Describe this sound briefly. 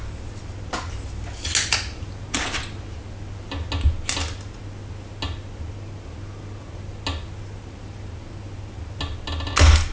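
Spring-loaded desoldering pump (solder sucker) snapping as its plunger fires to pull molten solder out of a capacitor's through-holes on a motherboard.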